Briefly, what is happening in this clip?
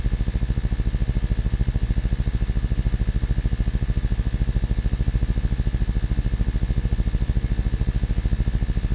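A steady low hum with a fast, even pulsing; no distinct handling sounds stand out over it.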